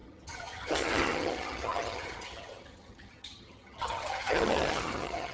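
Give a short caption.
Rushing, splashing water in a cave stream: two loud surges.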